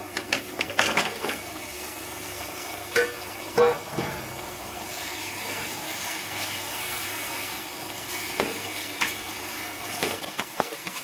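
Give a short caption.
Raw chicken pieces sizzling as they fry in onion-tomato masala in an aluminium pot, with a steel ladle stirring and knocking against the pot's sides.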